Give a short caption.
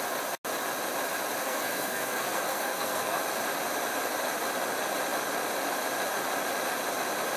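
Coleman Gold Bond 200A pressure lanterns burning with a steady hiss.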